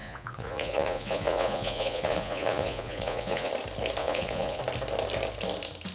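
Liquid pouring in a steady trickle from the open end of a disconnected turbo boost pipe and splashing into a drain pan, starting about half a second in.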